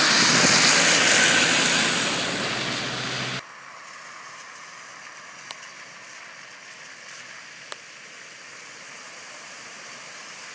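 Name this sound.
car tyres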